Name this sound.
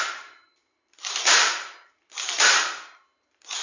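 nail gun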